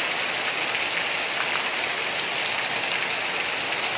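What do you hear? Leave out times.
Steady rain falling, an even, unbroken hiss of many drops.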